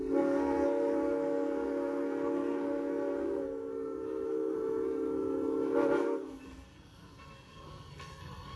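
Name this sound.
steam whistle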